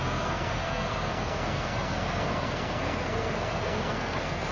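Truck engine running steadily to power the hydraulics of a Fassi truck-mounted crane holding a suspended silo: an even, unbroken mechanical hum.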